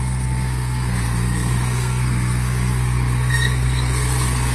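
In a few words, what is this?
tractor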